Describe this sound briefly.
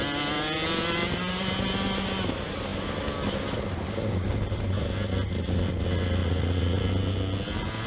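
Racing kart engine heard from on board, at full race pace. Its pitch climbs as it accelerates out of the corners and drops off when the driver lifts for the next bend, several times over.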